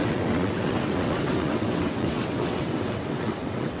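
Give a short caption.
Mixed freight cars of a passing manifest train rolling by close at hand: a steady rumble of steel wheels on rail with repeated clickety-clack as the wheels cross rail joints.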